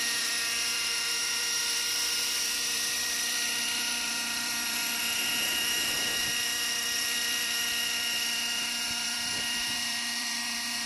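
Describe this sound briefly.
Radio-controlled Schweizer 300 scale model helicopter hovering low, its motor and rotors giving a loud, steady whine whose pitch wavers slightly as it holds its hover.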